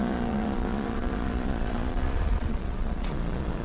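Honda Element's 2.4-litre four-cylinder engine at full throttle in second gear, heard from inside the cabin, its pitch climbing steadily. About two and a half seconds in, the revs drop and it carries on at a lower pitch.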